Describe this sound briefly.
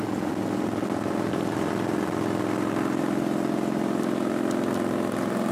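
Harley-Davidson Electra Glide Standard's Milwaukee-Eight V-twin engine running steadily at highway cruising speed, heard from on the bike.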